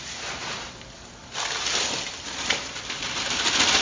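Shredded newspaper rustling and crinkling as it is handled and pulled out of a plastic tub of live superworms, with a short quieter pause about a second in.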